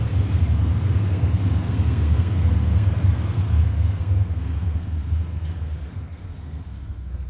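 A steady low rumble that fades away over the last couple of seconds.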